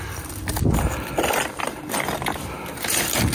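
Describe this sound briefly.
Hiking boots crunching and slipping on loose scree and rock on a steep descent, with a gloved hand scraping over rock.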